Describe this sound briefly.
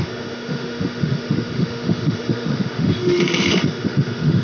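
Industrial sewing machine stitching bias binding onto a quilted potholder. The motor hums and the needle clicks rapidly throughout, with four short, louder bursts of running as the fabric is fed around the curve.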